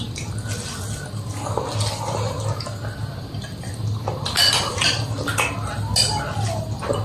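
Eating-show sounds: fingers squishing rice and curry on a banana leaf, with soft mouth and chewing noises. Two sharp clinks of a metal spoon against a glass curry bowl, just before four and a half seconds in and again about a second and a half later, are the loudest sounds, over a low steady hum.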